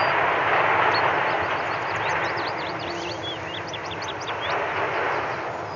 Walking Holme truck and bee
parabolic dish recording looking down the valley with close up bees and long grass and a logging truck down driving up a rough track.